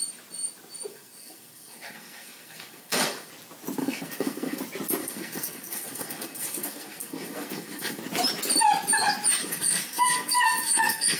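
Sheltie and German Shepherd puppy play-fighting: one sharp bark about three seconds in, a stretch of low growling, then a quick run of high-pitched yips near the end.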